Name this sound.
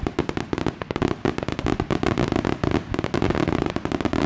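fireworks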